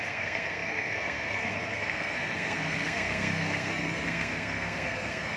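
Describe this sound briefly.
Bench lathe running steadily, turning a white plastic rod, with an even whir and no breaks.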